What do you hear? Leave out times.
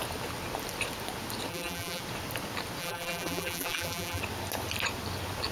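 Close-miked chewing of bowtie pasta in tomato sauce, with wet mouth clicks and smacks at irregular intervals.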